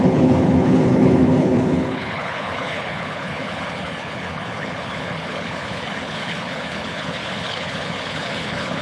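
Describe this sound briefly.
Steady hum of the John Deere S790 combine heard inside the cab while harvesting, with a few steady tones.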